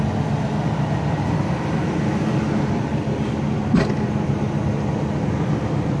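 Steady low mechanical hum with no changes, broken by a single sharp knock about four seconds in.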